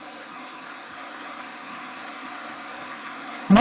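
Large indoor audience applauding: a dense, even patter of many hands that slowly swells. A man's voice cuts in near the end.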